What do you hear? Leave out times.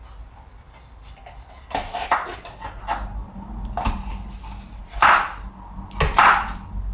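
Kitchen knife slicing bell peppers on a wooden cutting board: irregular knocks of the blade through the pepper onto the board.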